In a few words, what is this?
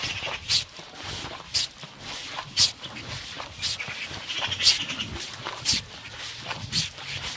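dog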